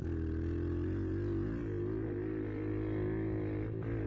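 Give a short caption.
Kawasaki KLX 110 pit bike's single-cylinder four-stroke engine running at steady revs while ridden along a dirt track, the pitch dipping briefly a few times as the throttle eases and comes back on.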